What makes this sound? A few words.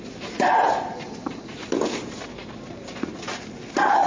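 tennis rally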